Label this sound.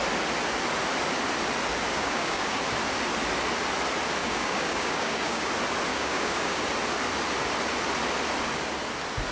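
river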